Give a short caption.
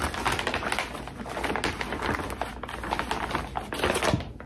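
Plastic and paper crinkling and rustling as they are handled, in an irregular run of crackles.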